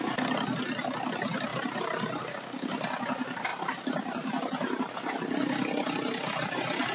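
A small engine-driven chopping machine runs while bundles of leafy stalks are fed into it. A steady engine hum, its pitch bands coming and going every second or so, sits under a dense, loud noise of cutting.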